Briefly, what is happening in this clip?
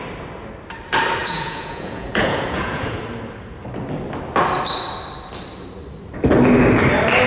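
Real tennis rally.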